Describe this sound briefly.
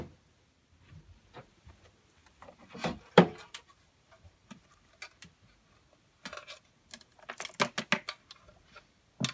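Hands working inside a portable PA speaker's plastic cabinet: irregular clicks, knocks and rustles as the battery clamp, plastic wire connectors and a circuit board are handled.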